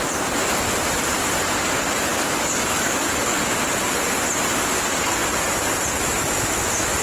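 Outdoor ambience: a steady high insect drone over a constant hiss, with a few short high chirps spread through.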